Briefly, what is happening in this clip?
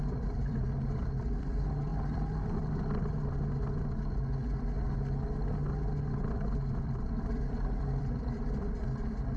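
Jr sprint car's engine heard from its own cockpit, running at a slow pace.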